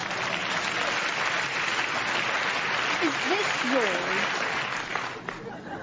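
Studio audience laughing, a dense wash of many voices that dies away about five and a half seconds in.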